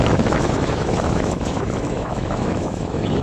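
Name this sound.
vehicle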